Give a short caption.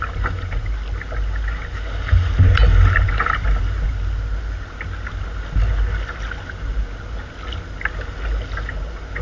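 Sea kayak being paddled through chop: water splashing from the paddle strokes and slapping the hull over wind rumble on the microphone.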